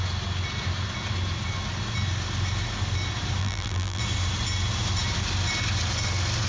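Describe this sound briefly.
Norfolk Southern freight train's diesel locomotives running, a loud, steady low engine drone.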